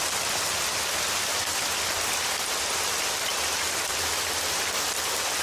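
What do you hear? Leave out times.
Heavy rain falling steadily on trees and leaves: an even hiss with scattered sharper drop hits.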